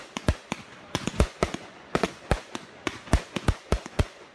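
Aerial fireworks going off in a rapid, irregular string of sharp bangs, several a second.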